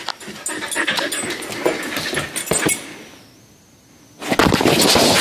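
Siberian husky pawing at a door, claws clicking and scratching, with panting. After a short near-silent gap, a loud rough burst of noise close to the microphone comes near the end.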